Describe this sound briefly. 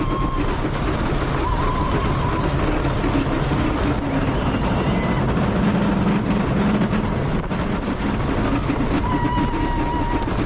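Wooden roller coaster train running at speed on its wooden track, heard from on board: a loud, steady rumble and rattle throughout, with short higher-pitched notes now and then.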